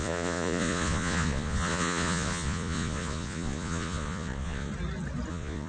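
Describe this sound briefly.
Water splashing and sloshing in a cold plunge pool as bathers dunk and wade through it, against the chatter of voices around the pool and a low rumble.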